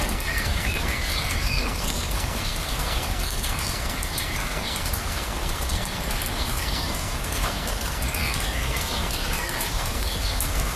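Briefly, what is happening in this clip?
Rain falling on asphalt and grass, with close raindrops tapping sharply and irregularly over a steady low rumble. Short high chirps come through now and then.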